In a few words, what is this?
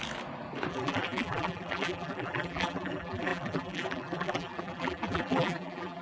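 plastic bag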